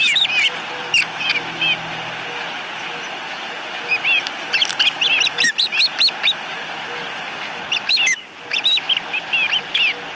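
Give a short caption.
Ospreys chirping at the nest.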